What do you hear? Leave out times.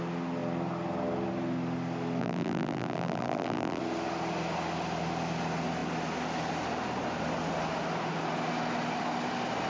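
An Odakyu electric commuter train running past close by, its motors whining in several steady pitches over the rush of its wheels on the rails.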